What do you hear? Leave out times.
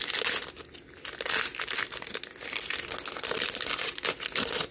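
Foil Pokémon booster-pack wrapper crinkling and tearing as it is ripped open by hand.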